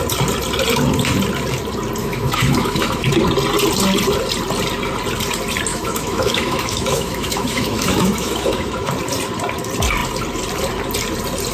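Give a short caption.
Tap running steadily into a sink while a soap dish is rinsed out by hand, with scattered small knocks and splashes.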